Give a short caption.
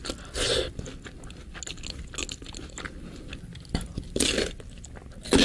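Close-miked eating.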